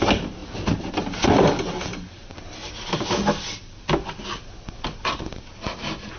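Blow-molded plastic chainsaw carrying case being handled and opened: scattered plastic knocks and rubs, the loudest a single sharp knock about a second in.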